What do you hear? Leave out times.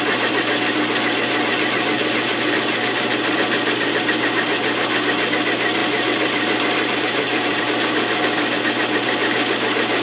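South Bend 13-inch metal lathe running steadily while the tool takes a turning cut on the spinning workpiece: an even drone of motor and gearing with the cut mixed in.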